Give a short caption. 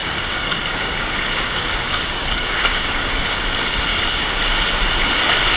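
Rushing whitewater of river rapids around a kayak.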